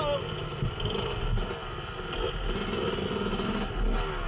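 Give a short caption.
Yamaha YZ250 two-stroke motocross bike's engine running at idle with occasional revs, while other motocross bikes rev up and down around the track.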